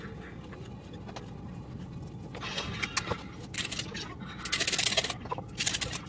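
A hand-twisted spice grinder grinding over a glass bowl in several short, gritty bursts, starting about two and a half seconds in.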